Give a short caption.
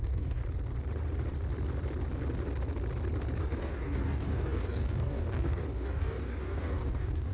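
Heavy, steady wind buffeting on the microphone of an engineless soapbox cart coasting downhill at speed, around 50 km/h, mixed with the rolling rumble of its small wheels on the asphalt.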